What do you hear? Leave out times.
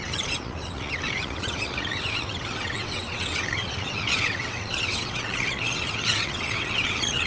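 A large roosting flock of seabirds calling all at once.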